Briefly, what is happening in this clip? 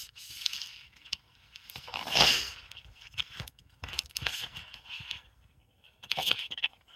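A hardcover book being handled: its cover and pages rustle and scrape in short, intermittent bursts.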